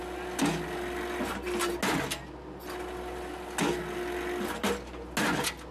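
Skid-steer-mounted Blue Diamond hydraulic post driver hammering a wooden post, heard from inside the Case skid steer's cab. Five sharp blows land at uneven intervals, the first the loudest, with a steady whine from the machine between them.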